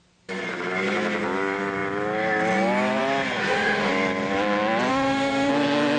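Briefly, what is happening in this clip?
Several vintage motocross motorcycle engines revving, their pitches rising and falling as the bikes race.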